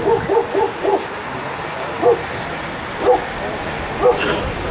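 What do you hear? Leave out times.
A dog barking: a quick run of about eight short barks.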